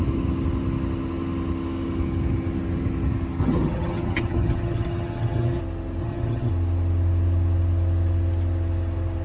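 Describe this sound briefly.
Hydraulically driven air compressor on a diesel service truck running.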